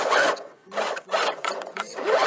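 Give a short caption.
Electric motor and drivetrain whine of a radio-controlled rock crawler, rising and falling in pitch as the throttle is worked while it climbs sandstone ledges.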